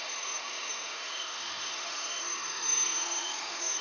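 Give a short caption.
Handheld vacuum cleaner spinning up and running with a steady motor whine over sofa fabric.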